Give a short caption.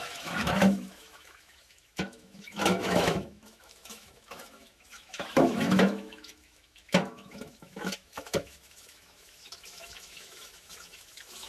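Water running and splashing.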